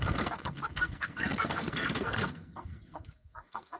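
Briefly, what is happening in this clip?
Kuroiler chickens clucking and squawking while being handled.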